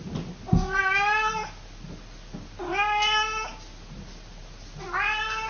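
Three drawn-out animal calls with a steady pitch, each just under a second long and about two seconds apart.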